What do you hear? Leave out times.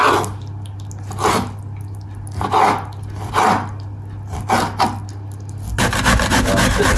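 Knife slicing raw chicken breast against a wooden cutting board: about five separate strokes.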